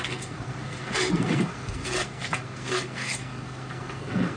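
A handful of short scrapes and knocks at uneven intervals over a steady low hum.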